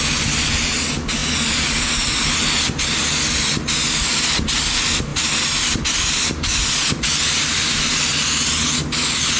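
Paint spray gun hissing as black paint is sprayed over a masked metal-flake kneeboard. The hiss breaks off for a split second several times, between spray passes.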